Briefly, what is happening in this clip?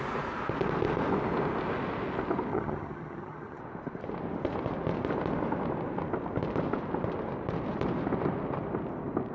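Fireworks going off: a continuous rumble of overlapping bursts with frequent sharp pops and bangs.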